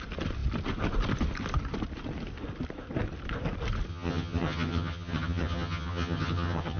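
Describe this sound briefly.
Specialized Enduro Evo mountain bike riding down a dirt downhill track, heard from a camera on the bike: a continuous rough rumble of tyres on dirt and leaves.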